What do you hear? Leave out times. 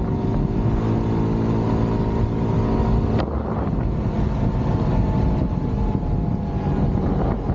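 Motorcycle engine running at road speed, with wind rushing over the camera's microphone.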